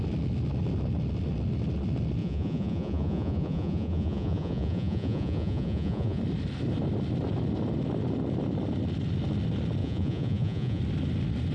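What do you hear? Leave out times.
Steady, heavy wind noise on the microphone from riding a moving motorcycle through strong wind, with the motorcycle's running blended underneath.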